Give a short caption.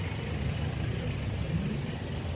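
Busy roadside street ambience: traffic running along the road.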